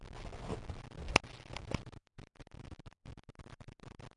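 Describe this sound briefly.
Scratching and rustling on a fabric cushion as a miniature pinscher puppy is handled and scrambles about.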